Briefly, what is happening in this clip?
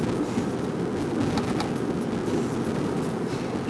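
Road noise heard from inside a moving car's cabin: a steady low noise of engine and tyres on the road.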